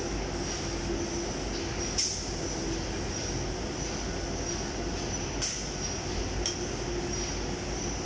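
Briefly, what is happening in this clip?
Steady machinery noise: a low rumble with a hiss over it, a faint whine that comes and goes, and a few sharp clicks scattered through it.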